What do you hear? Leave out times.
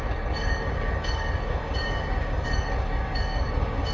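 Diesel locomotive's engine running with a low rumble that grows louder as it moves slowly closer.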